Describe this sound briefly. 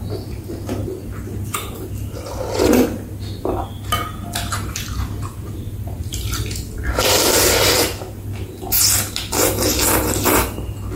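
Close-miked eating of rice noodle soup: wet chewing and small mouth clicks.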